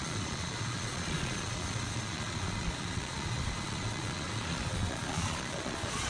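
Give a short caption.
Centroid B4250 4-axis CNC machining center running a probing cycle on an engine block: a steady low hum with a faint high whine.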